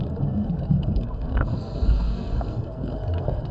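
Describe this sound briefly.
Scuba diver breathing through a regulator underwater.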